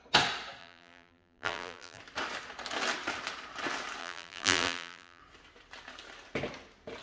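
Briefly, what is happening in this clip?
Sharp plastic clicks and knocks.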